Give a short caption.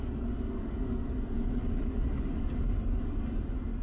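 Homemade rocket motor, a red can packed with burning propellant, firing and jetting flame, thick white smoke and sparks.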